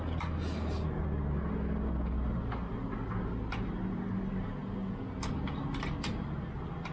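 A steady low rumble with slowly shifting pitch, with scattered light clicks and taps over it and a short hiss about half a second in.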